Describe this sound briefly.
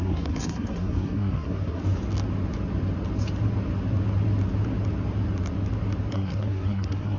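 Steady low rumble of road and engine noise inside a vehicle's cabin at highway speed.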